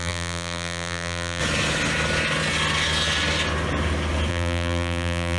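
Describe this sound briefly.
Portable swingblade sawmill's engine running steadily.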